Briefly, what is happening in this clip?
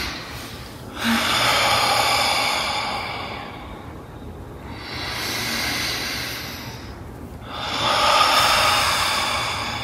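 Several people taking slow, deep breaths together.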